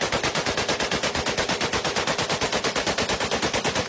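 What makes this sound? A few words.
machine gun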